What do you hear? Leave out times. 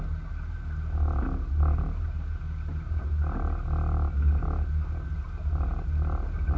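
Small outboard kicker motor running steadily, heard as a dull low rumble.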